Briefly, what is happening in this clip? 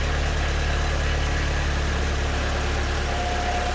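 Compact diesel tractor engine running steadily.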